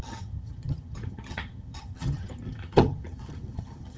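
Hands gathering and squaring a stack of sleeved trading cards on a table: a series of soft knocks and clicks, the loudest right at the start and about three seconds in.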